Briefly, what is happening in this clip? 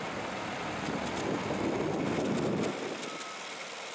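Engines of vintage farm tractors, red Allis-Chalmers and gray Ford N-series among them, running as they drive slowly past one after another.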